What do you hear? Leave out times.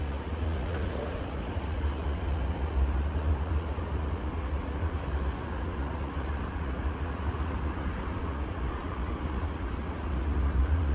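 Brisbane suburban electric train running: a steady low rumble with a haze of rolling noise over it, holding at an even level throughout.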